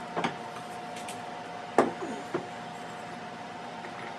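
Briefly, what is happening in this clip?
A few short, sharp metal clinks and knocks as the mini mill's steel column is set onto its mount casting, over a steady faint hum.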